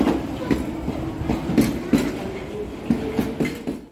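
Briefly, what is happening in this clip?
London Underground Piccadilly line train (1973 Stock) pulling out of the platform: a steady rumble with irregular sharp clicks and clatter of the wheels over the track.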